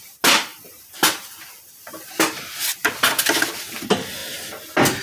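Loose steel valve-train parts, rocker arms, pivots and bridges, clinking and clacking as they are handled and set onto the cylinder head: separate sharp clicks, with a quick run of them about three seconds in and the loudest clack near the end.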